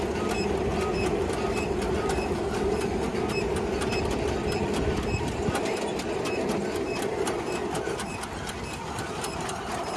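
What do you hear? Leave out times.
McCormick-Deering threshing machine running empty on a test run, driven by a long flat belt from a tractor: a steady mechanical whir and rattle of its spinning pulleys, belts and chains, with fast, even clicking throughout.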